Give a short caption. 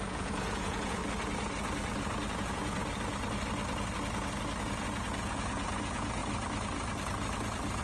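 Doosan DE12TIS inline-six turbodiesel idling steadily.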